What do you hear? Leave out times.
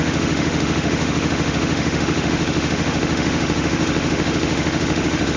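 Three-cylinder, belt-driven piston air compressor with a three-phase electric motor, running steadily as it pumps air into its tank and the pressure builds.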